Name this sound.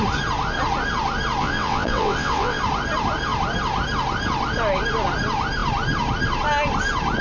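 police siren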